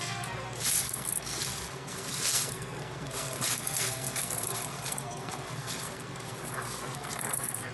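Thin plastic bag rustling and crinkling in short crackly bursts as a cat pushes into it, loudest about half a second in, over a steady low hum.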